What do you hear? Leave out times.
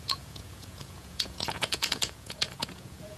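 Small plastic glitter bottles shaken and tapped over slime as glitter is sprinkled on.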